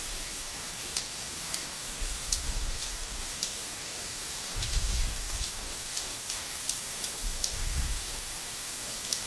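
Computer mouse clicking now and then, about a dozen scattered clicks, with a few soft low bumps in between, the loudest about halfway through.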